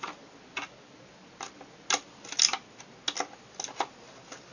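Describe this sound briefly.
Irregular clicks and taps of hard plastic parts being handled as a Swivel Sweeper's housing and motor are worked apart by hand.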